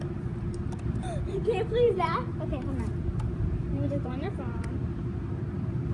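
Short vocal sounds from a person's voice, twice, over a steady low hum and background rumble.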